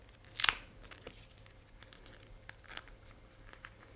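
Duct tape being pressed and folded by hand to seal a strap: one short crackle about half a second in, then faint rustling and a few light ticks.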